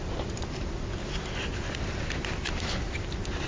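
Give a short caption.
Knife whittling a small piece of wood by hand: irregular short shaving scrapes and clicks of the blade on the wood, a few sharper than the rest.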